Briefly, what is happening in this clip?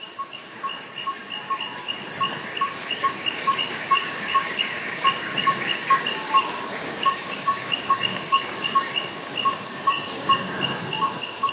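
Congo rainforest ambience: a steady high insect hiss.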